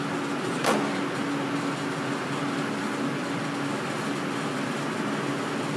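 Metal tongs set down on a metal sheet pan: one sharp clack about half a second in, over a steady low hum and hiss of kitchen background noise.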